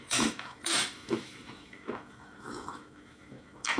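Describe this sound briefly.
Mouth crunching and chewing salted, cheese-flavoured peanuts.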